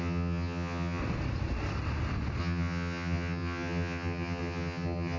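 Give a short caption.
Steady low engine drone of a vehicle with a rushing, wind-like noise over it.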